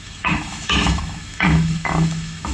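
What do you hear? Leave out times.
Diced red onion sizzling in hot oil in a stainless steel pan, stirred with a wooden spatula that knocks and scrapes against the pan several times.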